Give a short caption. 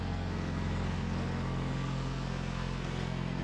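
John Deere 420 garden tractor's air-cooled Onan twin-cylinder engine running steadily, still cold, as the tractor drives off and pushes snow with its front plow blade.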